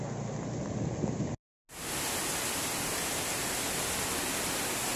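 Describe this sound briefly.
Heavy rain pouring down in a steady, dense hiss.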